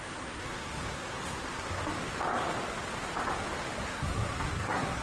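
Steady rain falling, with a few louder patters from about two seconds in.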